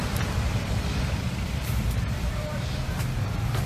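Steady low outdoor rumble picked up by a handheld phone microphone as it is moved about, with a faint wavering voice in the distance about halfway through.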